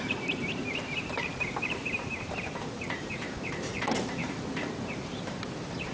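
A bird calling in a rapid run of short high chirps for the first three seconds or so, then a single sharp click about four seconds in.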